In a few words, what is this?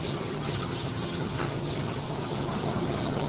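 chalkboard erasing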